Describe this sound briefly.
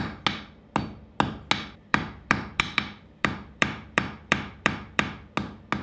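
A hand hammer forging a small piece of red-hot steel on an anvil.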